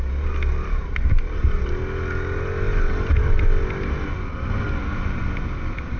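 Dirt bike engine running, its pitch rising and falling as the throttle changes, heard through a helmet-mounted camera with wind buffeting the microphone. A couple of low thumps stand out, the loudest about three seconds in.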